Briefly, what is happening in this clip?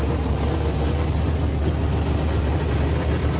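Dirt modified race car's V8 engine idling loud and steady.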